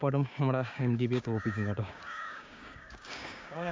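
A man's voice in short, quickly repeated shouts for about two seconds, then a crow cawing.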